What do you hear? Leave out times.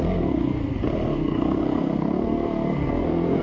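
Dirt bike engine under race throttle, revving up and down as the rider accelerates, backs off and shifts.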